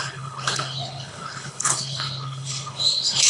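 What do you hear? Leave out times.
A few light taps and clinks of a steel bowl and utensils being handled on a stone countertop.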